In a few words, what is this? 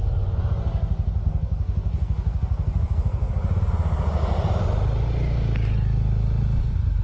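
motorcycle engine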